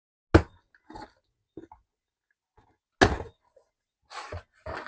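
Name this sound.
handling noise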